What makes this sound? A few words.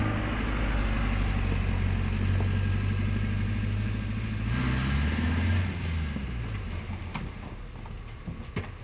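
car engine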